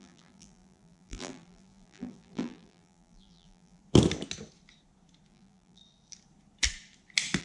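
Hand tools such as crimpers and pliers clacking and clattering against each other on a workbench as they are handled. There are a few separate sharp knocks, the loudest a short clatter about three and a half seconds in, and two more near the end.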